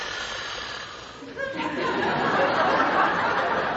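Audience laughing, quiet at first and swelling louder about two seconds in.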